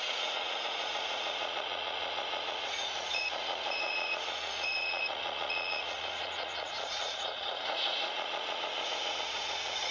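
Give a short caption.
Simulated diesel engine sound from an RC truck or construction machine's sound module, its pitch rising and falling as it works, with a reversing beeper sounding in four short runs of beeps.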